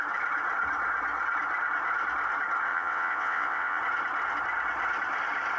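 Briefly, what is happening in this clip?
OO gauge model diesel locomotive moving slowly along the track, its DCC sound decoder giving a steady diesel engine sound along with the running of the model.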